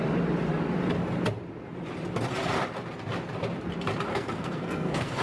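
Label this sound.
ice cubes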